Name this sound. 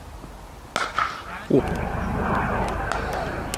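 cricket bat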